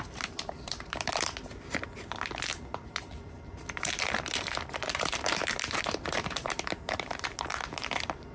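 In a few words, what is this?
food packaging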